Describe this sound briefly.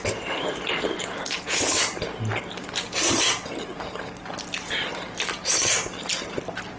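A person slurping sauce-coated stir-fried instant noodles from chopsticks.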